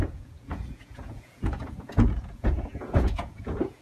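Footsteps of a person climbing an indoor staircase, one heavy step about every half second.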